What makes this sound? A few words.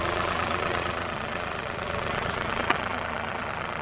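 tractor engine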